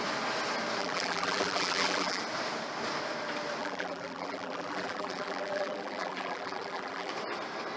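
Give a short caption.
Cabin noise inside a Scania OmniCity (CN94UB) single-deck bus on the move: diesel engine running under road noise, with constant rattling of panels, seats and fittings. Incredibly loud and rattly, the sound of a knackered old bus.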